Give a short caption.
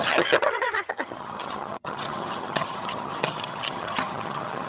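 Basketball dribbled on an asphalt court: a string of short bounces over a steady background hiss.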